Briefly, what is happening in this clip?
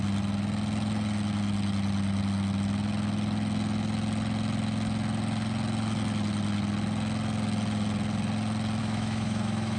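Large-scale RC model aircraft engine running at a steady speed, its pitch wavering only slightly.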